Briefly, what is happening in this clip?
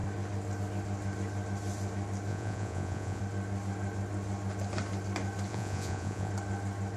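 Steady low electrical hum of kitchen machinery, with a few light clicks and taps.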